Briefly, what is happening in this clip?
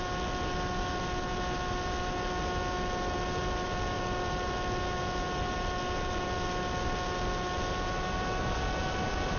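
Motor and propeller of a 36-inch flying-wing RC plane, heard from a camera mounted on the plane: a loud, steady whine over a rushing noise.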